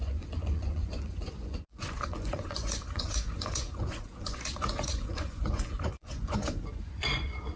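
Wire whisk beating milk into flour and cocoa in a glass bowl: a fast run of clicking, wet stirring strokes, then a single sharp clink of the whisk against the glass that rings briefly, about seven seconds in.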